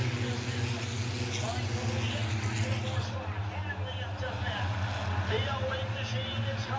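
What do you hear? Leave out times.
A pack of short-track stock cars racing together, their engines a steady combined drone, with an announcer's voice over the public-address system.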